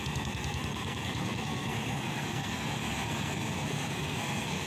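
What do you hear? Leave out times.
Malkit 997 combine harvester running steadily while cutting rice, its diesel engine and harvesting machinery making a loud, continuous noise.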